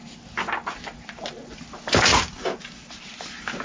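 Printed sheets and plans from a model ship kit being handled and shuffled: small rustles and taps, with one louder slap of paper a little past two seconds in.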